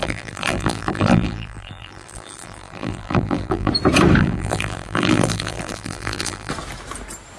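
An OSB board door being unlocked and pulled open: a series of knocks, clicks and scrapes, the loudest knock about three and a half seconds in, with footsteps on a concrete step at the start.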